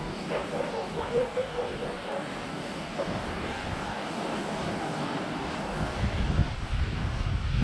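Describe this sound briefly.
Wind buffeting the microphone in gusts over a steady rush of noise.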